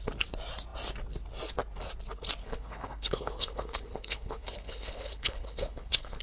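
A person chewing a mouthful of food with the mouth closed, picked up close: a dense, irregular run of small wet clicks and smacks.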